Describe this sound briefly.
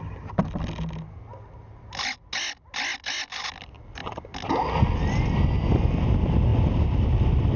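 RC Super Cub model plane's motor and propeller, heard from a camera on the plane.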